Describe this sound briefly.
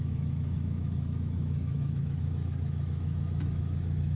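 Fairmont A4-E railroad gang car's engine idling steadily.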